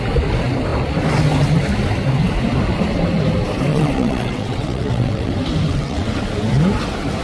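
Jet ski engines running over choppy water, their pitch wavering up and down as the riders throttle, over a steady rush of water noise.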